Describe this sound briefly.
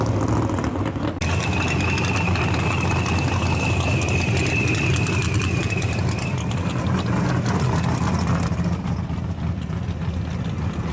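Drag cars' engines running at low speed as several cars roll slowly past one after another, the loud, steady engine note changing abruptly a few times.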